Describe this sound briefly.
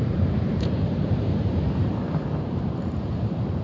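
Sea surf washing on a rocky shore, with wind buffeting the microphone.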